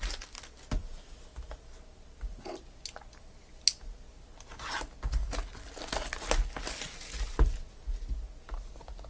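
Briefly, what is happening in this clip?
Wrapping crinkling and tearing as a 2008 SPX Baseball box of trading cards is opened and its foil packs are handled. The crinkling comes in two longer bouts, with scattered sharp clicks and taps between them.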